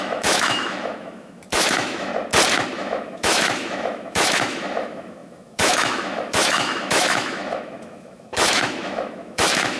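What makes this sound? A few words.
rifle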